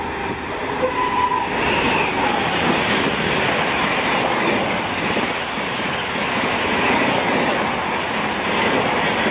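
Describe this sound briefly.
Indian Railways WAP-7 electric locomotive hauling the Shatabdi Express through a station at full speed.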